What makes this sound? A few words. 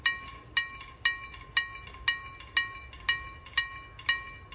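crossing bell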